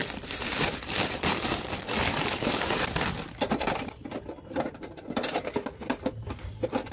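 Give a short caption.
Hands handling small plastic stationery items: long stretches of crinkling and rustling, with sharp clicks and taps of small plastic pieces being handled and set in place between them.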